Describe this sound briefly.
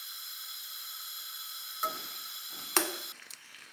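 Tea boiling hard in a glass kettle on a gas burner.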